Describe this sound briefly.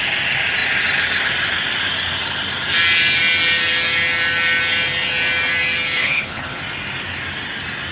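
Sound decoder of a model Pennsylvania Railroad Centipede diesel locomotive playing its diesel engine sound, with little low end, under several steady horn blasts.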